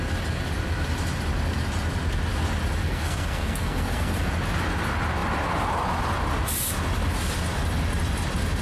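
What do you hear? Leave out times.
Freight train cars rolling past at close range.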